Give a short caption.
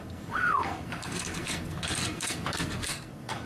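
AR-15 lower receiver and buffer tube being handled on the bench.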